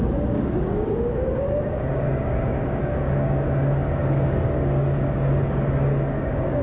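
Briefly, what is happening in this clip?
Electric overhead crane lifting steel plates.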